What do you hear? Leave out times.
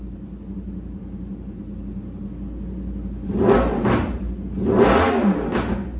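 Yamaha R1 inline-four with an SC-Project exhaust idling.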